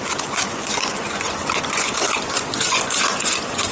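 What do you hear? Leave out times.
Raccoons chewing and crunching food close to the microphone: a fast, irregular run of crunches that goes on throughout.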